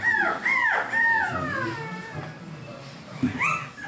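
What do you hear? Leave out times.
A puppy whimpering.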